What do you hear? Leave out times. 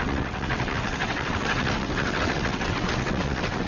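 LNER K4 three-cylinder steam locomotive working along at speed, its exhaust beating in a fast, even rhythm over the noise of the carriage wheels running on the rails, heard from a window of the train it is hauling.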